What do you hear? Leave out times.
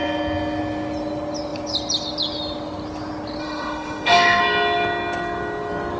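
Church tower clock striking the hour. Two strokes on a higher bell come first.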